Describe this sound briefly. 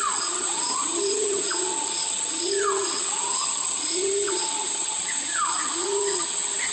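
Forest birds and insects: a steady high-pitched insect drone under many short, down-slurred bird whistles.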